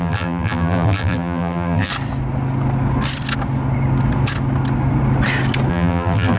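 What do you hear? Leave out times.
Irregular metallic clinks and scrapes of bolts, washers and a hand wrench as a battery cage is bolted down, over a steady low hum.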